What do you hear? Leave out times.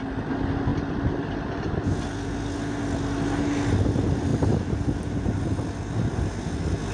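Hidromek 102B backhoe loader's diesel engine working under load while it moves dirt, its note rising and falling with the throttle.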